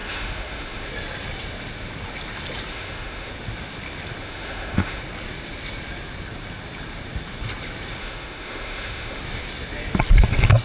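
Shallow cave stream water running and splashing around wading feet, a steady rushing hiss. One short knock about five seconds in, and a quick cluster of loud thumps near the end.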